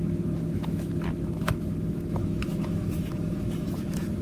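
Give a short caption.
Small clicks and taps of a chrome Zippo lighter and its plastic display box being handled.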